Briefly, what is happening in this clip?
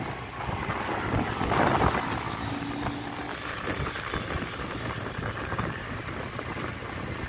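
Honda motorcycle engine running under way as it is ridden.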